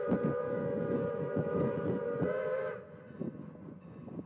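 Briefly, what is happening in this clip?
Steam locomotive sounding its whistle, a chord of several tones, in three long blasts for a road crossing, while its exhaust chuffs and the train rumbles by.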